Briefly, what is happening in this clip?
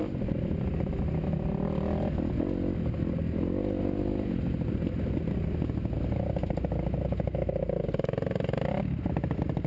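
Dirt bike engine running, its pitch rising and falling as the throttle opens and closes, with knocks and rattles from the bike over the bumps of a rough trail.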